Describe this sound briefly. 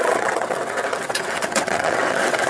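Skateboard wheels rolling over paving with a steady rumble, broken now and then by sharp clacks of the tail popping and the board landing.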